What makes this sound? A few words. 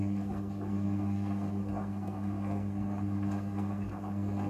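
washing machine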